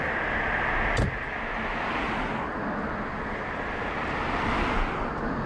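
Road traffic noise at a street crash scene: a steady rush of vehicles that swells about one and a half seconds in and again near the end. There is a single sharp click a little over half a second in.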